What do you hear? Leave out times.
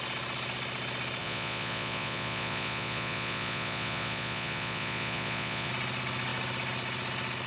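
Small live-steam slide-valve engine running fast.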